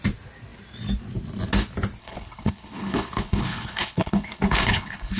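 Designer paper being handled and scored on a paper trimmer: irregular sharp clicks and taps from the trimmer's plastic rail and blade carriage, the loudest about one and a half seconds in, among light paper sliding and rustling.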